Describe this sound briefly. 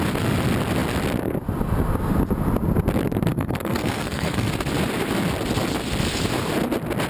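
Loud, continuous rush of wind and road noise from a van travelling at highway speed, buffeting the camera's microphone.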